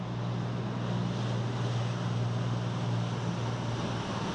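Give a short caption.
A boat's motor passing on the water, running with a steady low hum over a wash of water and wind noise.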